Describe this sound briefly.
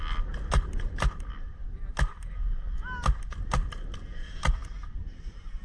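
Paintball markers firing: sharp single pops at irregular intervals, about eight in all.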